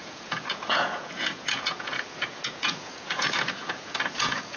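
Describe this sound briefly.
Irregular small clicks and scrapes of plastic and metal parts handled by hand as the pop-up drain's pivot-rod cap nut is threaded onto the ball socket of the chrome tailpiece.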